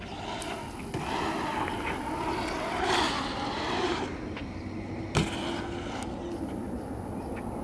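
BMX bike tyres rolling over a concrete skatepark bowl. The rolling swells as the rider picks up speed down the transition and fades a little after. There is one sharp knock about five seconds in.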